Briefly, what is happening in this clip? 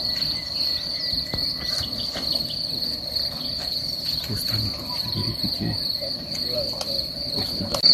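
A high-pitched insect trill, likely crickets, runs steadily.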